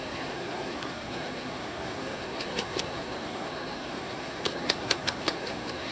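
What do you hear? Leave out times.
Fingernails scratching a dry, flaky scalp between braids, making faint crisp scratching clicks.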